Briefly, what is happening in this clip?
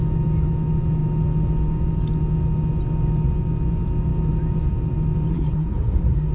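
Steady cabin noise inside an Airbus A319 on the ground after landing: a constant low rumble under an even hum of several fixed tones, with a few faint scattered clicks.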